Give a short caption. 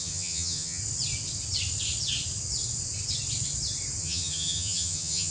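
Insects drone steadily at a high pitch.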